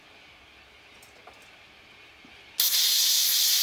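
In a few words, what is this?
air blow gun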